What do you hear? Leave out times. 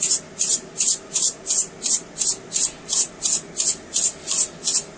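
Seeds rattling in a plastic shaker bottle shaken by hand.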